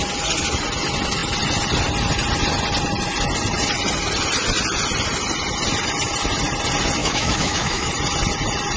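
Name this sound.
wind and rain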